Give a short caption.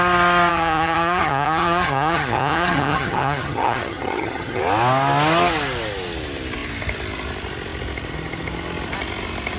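Chainsaw running at high revs.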